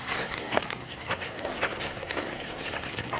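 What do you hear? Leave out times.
Footsteps of a walker and a leashed dingo on a bush track covered in dry leaf litter.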